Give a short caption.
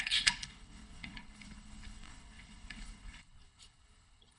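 Brass blow torch parts handled with gloved hands: light metallic clicks and cloth rustle.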